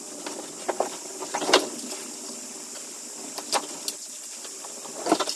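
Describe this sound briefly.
Soft rustling with scattered light taps and knocks as a giant plush teddy bear is handled and shoved into place, over a faint steady hiss.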